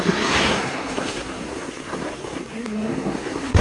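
Wind buffeting the microphone of a moving cyclist's camera, cutting out abruptly just after the start to a faint steady hiss of air, then returning abruptly near the end.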